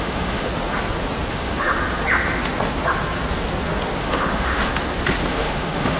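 Short animal calls in scattered bursts, a few at a time, with a longer held call near the end and a few sharp clicks in between.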